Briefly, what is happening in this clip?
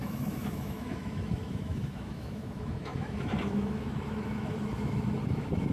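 Steady rumble of wind and choppy sea, with a faint low hum under it.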